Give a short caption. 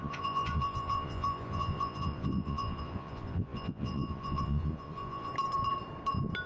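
Bells on a flock of sheep or goats ringing on and off, with one clear tone holding steady throughout. Close by, irregular low smacking and lapping from a dog eating out of a steel bowl.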